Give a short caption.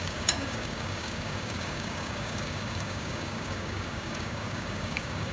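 Kimchi pancake batter frying in plenty of hot salad oil in a nonstick frying pan, with a steady sizzle like tempura.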